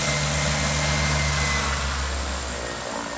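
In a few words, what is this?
turboprop airplane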